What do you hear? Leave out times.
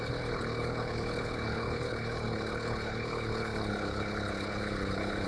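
The 80cc two-stroke engine of a motorized bicycle runs under the rider.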